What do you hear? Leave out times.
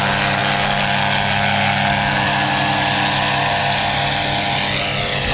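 Tandem paramotor's engine and propeller running at full takeoff power, a loud steady drone.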